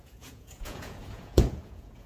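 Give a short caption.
Knocks and thumps of gear being handled.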